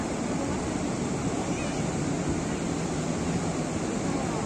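Small waves breaking on a sandy beach, a steady rush of surf.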